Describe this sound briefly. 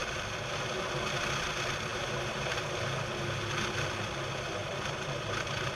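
Light aircraft rolling out on the runway after landing: the engine running at low power under a steady rush of wind and tyre rumble.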